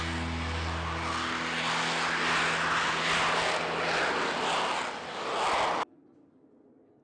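Dassault Rafale fighter's twin jet engines at takeoff power during its takeoff roll: a loud, steady jet roar that cuts off abruptly about five and a half seconds in.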